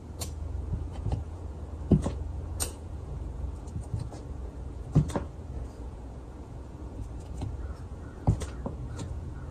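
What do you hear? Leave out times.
Irregular light taps and clicks of hands working with card-making supplies on a tabletop, over a low steady hum.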